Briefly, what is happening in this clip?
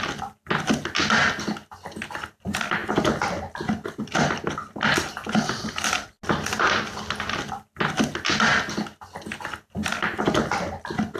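Pit bull chewing a bully stick, a dried bull pizzle chew.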